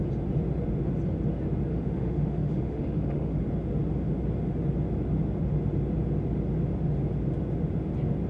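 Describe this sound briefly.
Steady low drone inside the cabin of a Boeing 737-800 in flight, made by its CFM56-7B turbofan engines and the airflow over the fuselage. The drone holds even.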